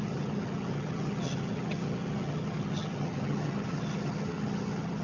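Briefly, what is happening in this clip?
Small propeller plane's engine and propeller running steadily at cruise, heard from inside the cockpit as a constant low drone.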